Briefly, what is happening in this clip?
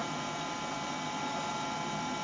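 The agglomeration rig with its high-voltage supply running: a steady mechanical noise with several high tones held constant and no change in level.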